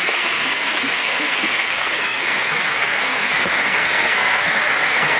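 Waterfall water running steadily in a shallow sheet over a rock cascade.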